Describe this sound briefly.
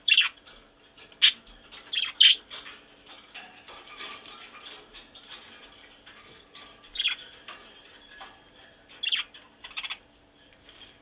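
Scarlet macaw squawking.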